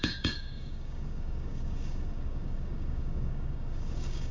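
Metal spoon tapping against a stainless steel mixing bowl while scooping gochujang paste: three quick ringing clinks at the start and another right at the end, with a steady low background hum between.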